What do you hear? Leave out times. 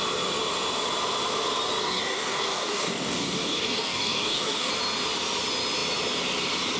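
Urakami vacuum crawler running on a pipe wall: a steady loud rushing hiss from its suction and jet nozzle heads, with a constant high whine above it.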